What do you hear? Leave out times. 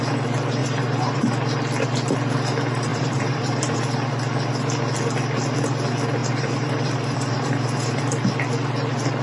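Thick creamy chicken sauce simmering in a pan, bubbling steadily.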